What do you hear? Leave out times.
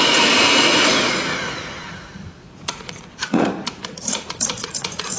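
Electric hand mixer running steadily as its beaters whip egg whites in a stainless steel bowl to stiff, glossy peaks.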